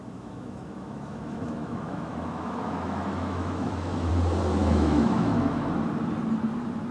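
A road vehicle passing by, its low engine hum and road noise swelling to loudest about four and a half seconds in, then fading away.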